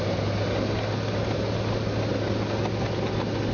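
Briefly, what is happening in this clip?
Tractor-drawn seed drill at work in dry soil: a steady engine drone with a low hum under the even noise of the drill's coulters running through the ground.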